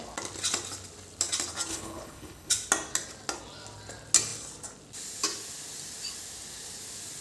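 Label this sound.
spatula stirring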